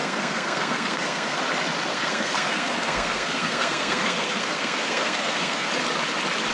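A fell brook swollen with spring flood water rushing steadily.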